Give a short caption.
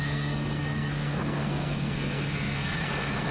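Kawasaki Z900's inline-four engine cruising at steady revs, heard from the rider's seat, its low running note holding one pitch under a constant rush of wind noise.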